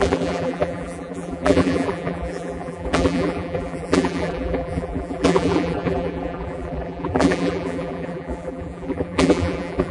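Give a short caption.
Fireworks going off.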